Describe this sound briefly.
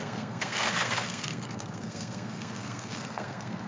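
Crepe toppings being added over a steady low hum.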